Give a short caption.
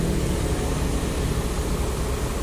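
A coach's diesel engine idling with a steady low rumble.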